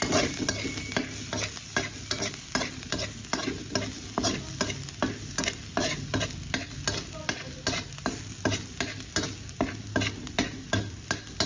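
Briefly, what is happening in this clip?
Chopped garlic frying in oil in a frying pan, sizzling steadily.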